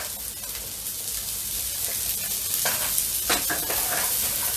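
Garlic, red onion and freshly added spring onions frying in chili oil in a frying pan: a steady sizzle, with a wooden spoon stirring and scraping the pan, giving a few short knocks in the second half.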